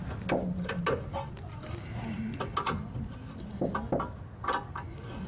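Irregular sharp metallic clicks and clunks, about ten in all, from a wrench and steel brake hardware being worked at a rear disc brake caliper bracket as the bracket and pads are loosened and pulled off.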